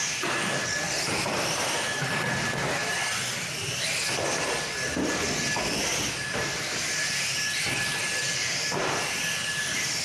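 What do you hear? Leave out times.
A pack of radio-controlled model saloon cars racing on a carpet track: a steady whir of motors and tyres that swells as cars pass close.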